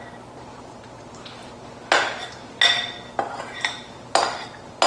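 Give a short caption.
A metal spoon clinking and scraping against glass mixing bowls while a sticky peanut butter mixture is scraped from one bowl into another. The sound comes as a series of sharp, ringing clinks.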